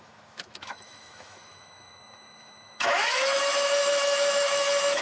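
A few faint clicks about half a second in, then a 2016 smart car's engine cranks on its starter for about two seconds without firing: a whine that rises quickly and then holds an even pitch. It cranks this fast and even because the engine has almost no compression, its cam timing far out.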